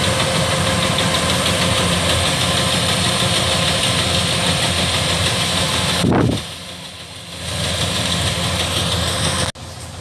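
Kubota DC-105X combine harvester running steadily as it cuts and threshes rice. About two-thirds of the way through there is a brief, very loud burst on the microphone, and the machine sounds quieter for about a second afterwards. Near the end the sound drops abruptly to a fainter, more distant level.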